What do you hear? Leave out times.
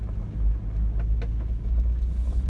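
Inside a vehicle's cabin, its engine and tyres rumble on a gravel road, with scattered small ticks of stones.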